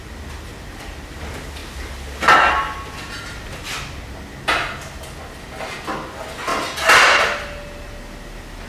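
Metal bowls, plates and trays clanking as they are set onto a stacked tower of metalware: three sharp clanks, about two and a half, four and a half and seven seconds in, the first and last loudest, each ringing briefly, with lighter clinks and scrapes between.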